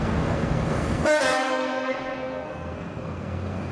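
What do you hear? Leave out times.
Class 43 HST power car's Paxman Valenta V12 diesel working hard on departure, with its characteristic turbocharger scream.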